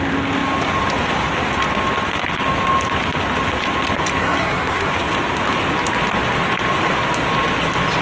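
Heavy rain falling steadily, with scattered sharp taps of drops striking nearby surfaces.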